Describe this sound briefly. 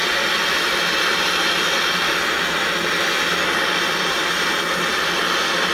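Gas torch burner on a Campingaz cartridge burning with a steady hiss, its flame playing on the blade of a kitchen knife.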